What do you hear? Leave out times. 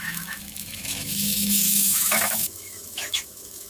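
Cassava paniyaram frying in oil in the wells of a paniyaram pan.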